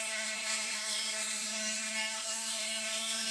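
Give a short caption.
TackLife 12-volt multi-tool with an oscillating blade running steadily as it cuts through PVC pipe, a high buzz that stays level.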